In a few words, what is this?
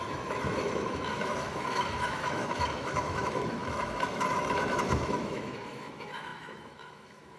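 train noise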